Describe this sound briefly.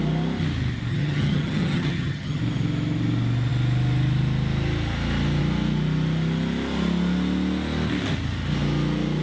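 A Triumph Thruxton 1200's parallel-twin engine revving up and down on a rolling-road dyno. It is heard first through the stock exhaust.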